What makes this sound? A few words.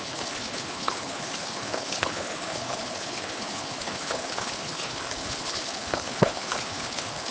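woodpecker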